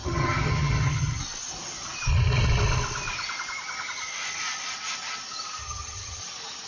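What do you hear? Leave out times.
Brown bear roaring.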